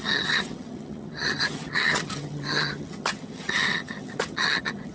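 A young woman's voice panting in a string of short, ragged gasps, the laboured breathing of someone hurt and exhausted, over a low steady hum.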